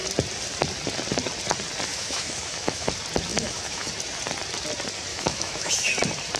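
Rain pattering on forest leaves, a steady hiss with scattered drip ticks. High-pitched squeaky calls come in near the end.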